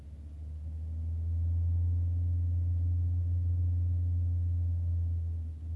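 Low steady drone of a moving car, heard from inside its cabin, swelling about half a second in, holding for several seconds, then fading near the end.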